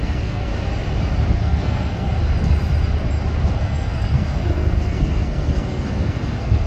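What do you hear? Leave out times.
Engines of Fireboat 7, a catamaran fireboat, running under way as it pulls away, with a steady low rumble and churning water.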